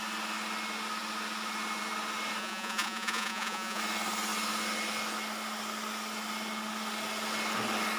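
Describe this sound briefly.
Electric fan running with a steady whir over a low hum.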